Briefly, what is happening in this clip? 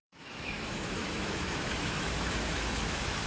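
Steady road-traffic noise from a city street.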